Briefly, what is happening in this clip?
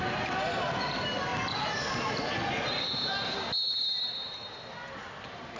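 Basketball bouncing on a hardwood gym floor during a youth game, among indistinct voices of players and spectators echoing in a large hall.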